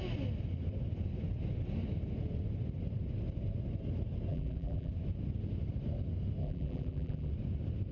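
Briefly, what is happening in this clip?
Many motorcycle engines running together at idle in a large group of bikes, a steady low drone.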